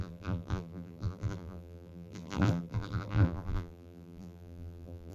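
Computer keyboard typing: a quick run of key clicks, with two louder knocks about two and a half and three and a half seconds in. A few faint clicks follow.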